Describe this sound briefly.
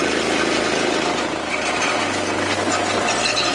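A 7.5 hp single-cylinder petrol engine, freshly pull-started, running steadily as it drives a feed mill.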